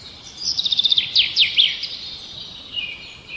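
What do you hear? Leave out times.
Birdsong.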